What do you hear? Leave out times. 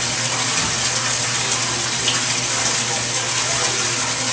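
Aquaponics auto-siphon draining the grow bed: water pours steadily from a PVC elbow outlet into the fish tank below. A steady low hum runs underneath.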